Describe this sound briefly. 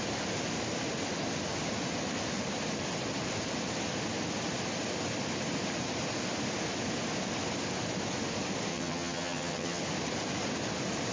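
Rushing river water running over rocks and rapids, a steady hiss.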